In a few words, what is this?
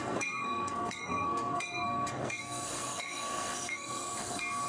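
train bell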